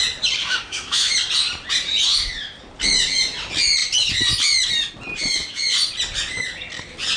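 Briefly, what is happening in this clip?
A flock of conures and other small parrots squawking and chattering all at once: many short harsh calls overlapping without pause, easing off briefly only a few times.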